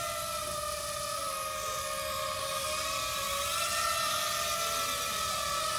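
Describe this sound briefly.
Small remote-control quadcopter's motors and propellers whining steadily in flight, the pitch wavering slightly up and down as the throttle changes.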